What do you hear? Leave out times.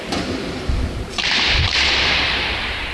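Hand-pelota ball being struck and bouncing off the walls and floor of an indoor frontón.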